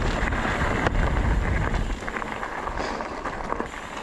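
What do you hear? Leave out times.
Mountain bike tyres rolling over dirt and gravel.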